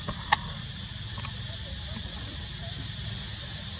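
Steady, high-pitched insect drone, with a few short sharp clicks, the loudest about half a second in and another about a second later.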